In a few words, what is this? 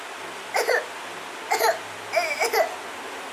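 cough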